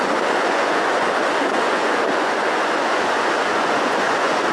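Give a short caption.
Surf breaking and washing on a sandy beach, a steady rushing hiss with wind buffeting the microphone.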